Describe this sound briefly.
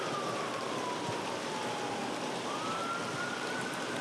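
A faint emergency-vehicle siren wailing in slow rises and falls over steady wet-street background noise.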